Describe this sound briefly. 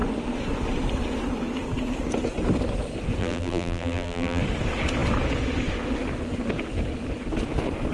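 Wind buffeting the microphone and tyres rolling over a dry dirt trail as a mountain bike descends, with a few small knocks from the bike.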